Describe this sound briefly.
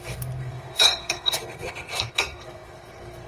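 Knife sawing through a toasted Texas toast grilled cheese sandwich on a plate: a quick series of crisp scraping strokes on the crust.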